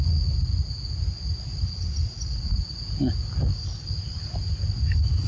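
Insects buzzing in one steady high drone over a low rumble. Near the end comes a sudden burst of rustling and scuffling as young macaques tumble together in the vegetation.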